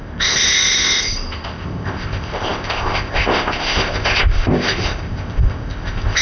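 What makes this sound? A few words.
doorbell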